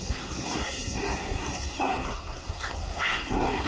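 Short high-pitched animal calls, whimpering and yipping, the loudest a brief sharp one about three seconds in.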